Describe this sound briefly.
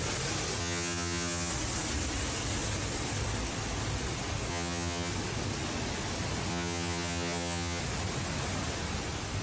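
Steady rush of the Düden waterfall's falling water, heard from the rock cave behind the falls.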